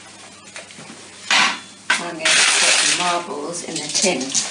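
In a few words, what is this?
paper clips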